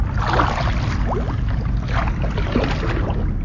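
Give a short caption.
Kayak paddle working the water: a few splashes and drips as the blade dips and lifts, over a steady low rumble.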